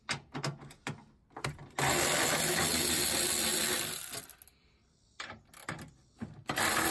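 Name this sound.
electric ratchet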